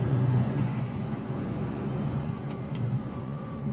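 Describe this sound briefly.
HGV lorry's diesel engine running, heard from inside the cab as the truck pulls along slowly.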